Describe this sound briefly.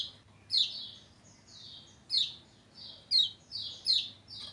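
Yellow white-eye (pleci Lombok, kecial kuning) calling over and over.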